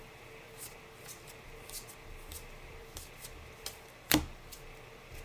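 Baseball trading cards being flipped through by hand: faint ticks and slides of card edges, with one sharp louder click about four seconds in.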